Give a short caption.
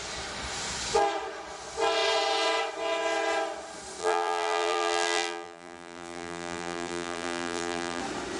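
Diesel freight locomotive's air horn blowing for the crossing.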